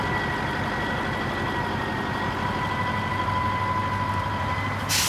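Heavy diesel truck idling, a steady high whine over the low engine running. About four and a half seconds in, a sudden loud hiss of released air starts and runs on, like an air-brake or air-system release.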